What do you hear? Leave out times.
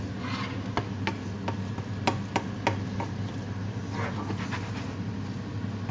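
A cooking utensil clicking and scraping against a pan now and then as sloppy joe filling is stirred, over a steady low hum.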